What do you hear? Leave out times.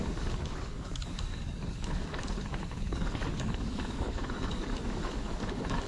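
Mountain bike descending a dirt and rock singletrack: tyres rumbling over the ground, with many short knocks and rattles from the bike over bumps and wind on the microphone.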